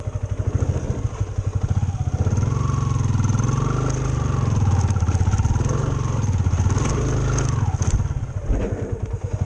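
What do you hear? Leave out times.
Motorcycle engine labouring in low gear up a steep, rocky dirt climb, its note rising and falling again and again as the throttle is worked. Stones crunch and rattle under the tyres.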